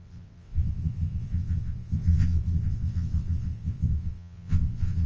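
Typing on a computer keyboard: a quick, uneven run of keystrokes beginning about a second in, each with a dull low thud.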